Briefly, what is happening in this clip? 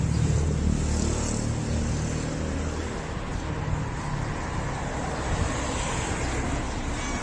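Street traffic: a steady low rumble of road vehicles, with passing cars swelling and fading.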